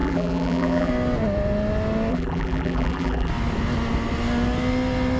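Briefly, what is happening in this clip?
BMW S1000XR's inline-four engine under way, its revs climbing and falling over and over as the rider accelerates and eases off, with several quick upshifts that drop the pitch suddenly.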